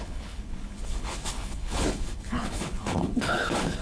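Hands gripping and working a patient's ankle and lower leg: soft rustling with a few scattered light clicks, and a short breathy laugh near the end.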